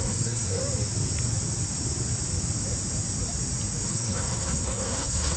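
Steady high-pitched drone of insects (crickets or cicadas), with faint wavering calls about a second in and again near the end.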